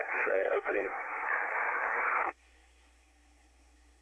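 A voice over a narrow-band radio link with a hiss behind it, the transmission cutting off abruptly about two and a half seconds in, leaving near silence.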